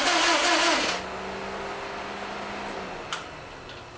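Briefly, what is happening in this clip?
Subaru WRX STI turbocharged flat-four being cranked on the starter motor, its pitch wavering evenly with each compression stroke, but it never catches or fires.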